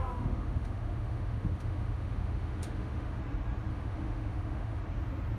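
Steady low rumble inside a moving cable car cabin, with a single faint click about two and a half seconds in.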